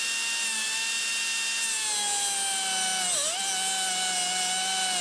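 Pneumatic cut-off tool with an abrasive cutting wheel whining as it cuts through a steel rod. The pitch sinks slowly as the wheel is loaded, with a brief sharp dip about three and a half seconds in.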